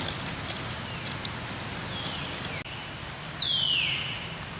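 Macaque giving three short, high-pitched squealing calls that each slide downward in pitch, each louder than the last. There is a light click early on.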